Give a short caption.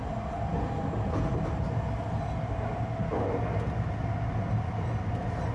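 JR West 225-5100 series electric train with Toshiba IGBT VVVF traction motors, heard from inside a motor car while running: a steady wheel-and-rail rumble under a motor whine that slowly rises in pitch as the train gains speed. A few knocks come as the wheels pass rail joints.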